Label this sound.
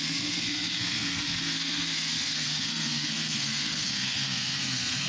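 tractor engine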